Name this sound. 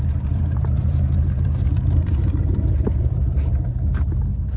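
truck engine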